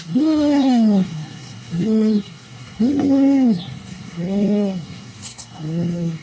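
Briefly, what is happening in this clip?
Domestic cat making low, drawn-out growling moans through a mouthful of prey, a lizard clamped in its jaws.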